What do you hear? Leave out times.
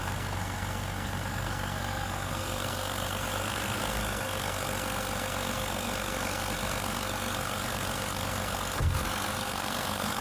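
Toyota 1HD-FTE 4.2-litre straight-six turbodiesel of a Hino Liesse II bus idling steadily, heard with the engine cover open.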